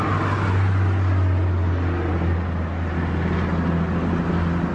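Helicopter flying overhead, heard but not seen: a loud, steady low drone.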